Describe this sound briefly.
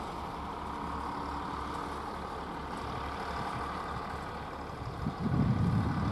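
Class 799 shunting locomotive running slowly along a yard track with a steady mechanical hum.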